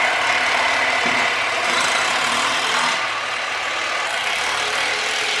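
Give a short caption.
Farm machine's engine idling steadily with a low rumble.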